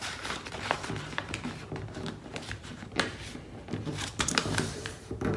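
A sheet of paper being folded and creased by hand: scattered rustles and short crisp crinkles as the fold is pressed flat.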